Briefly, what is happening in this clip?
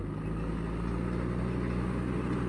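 JCB 3DX backhoe loader's diesel engine working hard, its pitch rising and falling again and again as the throttle is opened and eased. The sound drops out for a moment several times.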